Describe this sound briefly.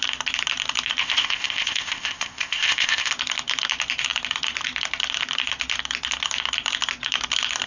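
Steady, fast typing on a Matrix 2.2 mechanical keyboard with an aluminium plate, lubed retooled black linear switches (Krytox 205g0) and GMK Metropolis keycaps, on a desk pad.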